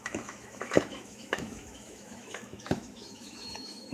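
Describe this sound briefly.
Spoon stirring cookie dough in a plastic mixing bowl: irregular soft scrapes and knocks of the spoon against the bowl.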